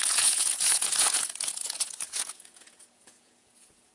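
Foil wrapper of an O-Pee-Chee Platinum hockey card pack crinkling and crackling as gloved hands work the pack open. The crinkling stops about two seconds in, leaving only faint handling sounds.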